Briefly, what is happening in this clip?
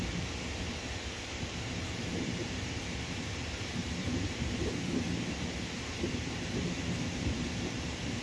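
Low, continuous rumble of jet airliner engines around an airport apron and runway, with a faint steady hum under it.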